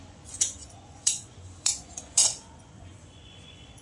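Large tailor's shears snipping through cotton fabric: four sharp snips, each about half a second apart.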